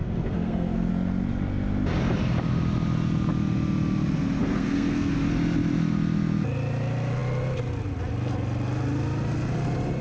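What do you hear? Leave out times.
A 2020 Yamaha MT-03's 321cc twin-cylinder engine running under way, its note rising and falling as the bike accelerates, eases off and shifts. The sound changes abruptly several times where the footage cuts between camera mounts.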